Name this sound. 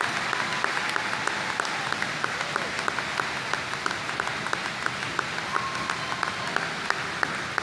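applause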